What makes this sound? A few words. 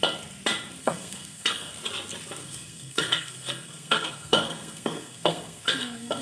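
wok stirring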